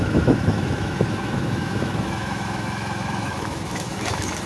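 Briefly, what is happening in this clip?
Vehicle running slowly over a rough gravel and dirt road, with a steady high whine and a low rumble.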